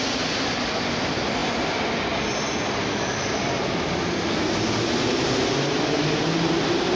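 Metro train arriving at the station platform out of the tunnel: a steady, dense rumble of wheels on rail that slowly grows louder, with a whine that rises in pitch over the last few seconds as the train comes in.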